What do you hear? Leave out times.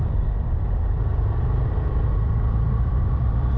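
Road noise from a motorcycle riding through city traffic: a steady low rumble of engine and wind.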